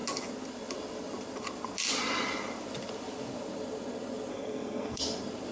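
Small lock parts and tools being handled while a pin-tumbler lock is taken apart: two sharp clicks about three seconds apart, the first ringing briefly, over faint ticks.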